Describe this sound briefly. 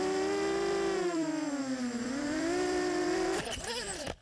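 FPV quadcopter's brushless motors whining, pitch rising and falling with the throttle, heard from the onboard camera.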